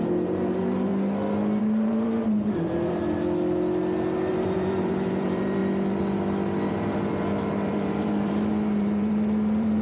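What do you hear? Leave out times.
Ford Anglia 1200 race car's 1.2-litre four-cylinder engine being driven hard on track. Its pitch climbs steadily through long pulls and drops sharply several times between them, as the driver shifts gear or lifts off.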